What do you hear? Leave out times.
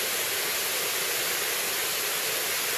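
Bridal Veil Falls rushing: a steady, dense roar of falling water.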